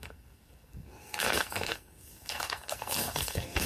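Empty plastic snack bag crinkling as it is handled, with a short burst about one and a half seconds in and softer scattered crinkles after it.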